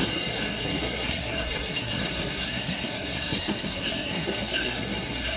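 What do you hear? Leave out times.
Passenger train rolling away over the rails, its wheel-and-rail noise fading gradually as it recedes, with a steady high whine from the wheels and a few short sharp noises along the way.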